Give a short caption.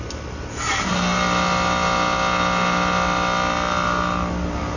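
Heat pump outdoor unit on its defrost cycle.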